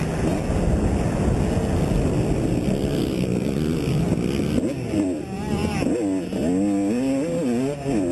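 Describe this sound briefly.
Motocross bike engine revving hard, its pitch climbing and dropping over and over as the rider accelerates, shifts and backs off, heard on board over wind and track rumble.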